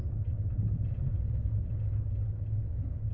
Upper Bay - The Inner Ferry
Contact mic recording (Cortado MkII ).
Sounds of Staten Island Ferry's engine, some wind and metal sounds.